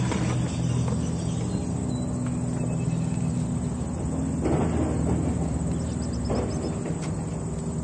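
Steady high-pitched chirring of insects, with a brief knock about halfway through.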